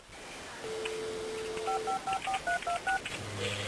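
Telephone dial tone, then seven quick touch-tone (DTMF) keypad beeps as a phone number is dialed. A low steady hum starts near the end.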